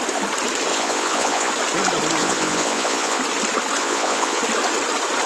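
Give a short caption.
Small rocky stream cascading over boulders: a steady rush of water.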